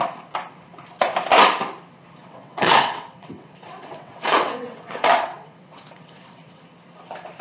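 Nerf Fortnite pump-action mega dart blaster being pumped and fired: a string of sharp plastic clacks and shots, the loudest about two and a half seconds in.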